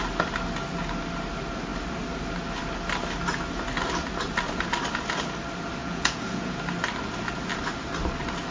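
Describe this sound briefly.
Industrial sewing machine stitching a seam through fabric.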